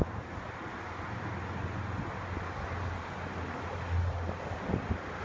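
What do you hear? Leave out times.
Quint fire truck's diesel engine running with a low, steady hum.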